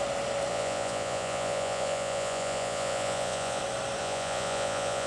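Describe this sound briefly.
Tractor engine running at a steady speed, with a steady whine over an even rushing noise.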